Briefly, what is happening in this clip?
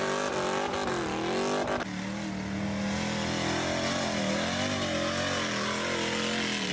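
Off-road trucks' engines revving hard and unevenly under load as they climb a steep dirt slope, the pitch rising and falling with the throttle.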